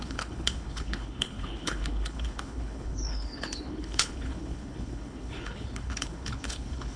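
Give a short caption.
Light plastic clicks and taps of a laser printer toner cartridge's two halves being fitted back together and handled.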